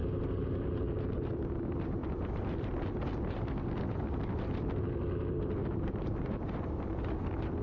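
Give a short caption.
Ford 5.0-litre Coyote V8 of a 2018 F-150 heard at the tailpipes through a Borla ATAK exhaust while driving. It holds a steady cruising drone.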